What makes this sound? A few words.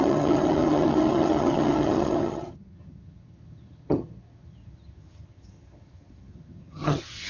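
glass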